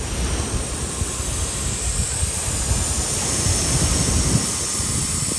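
Air hissing steadily out of a 4x4 truck's tyre valve as the tyre is deflated for driving on soft sand. The hiss cuts off abruptly near the end.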